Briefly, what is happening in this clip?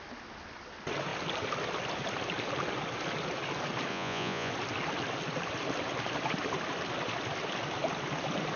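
Small mountain stream running over a bedrock slab, a steady rushing hiss of water.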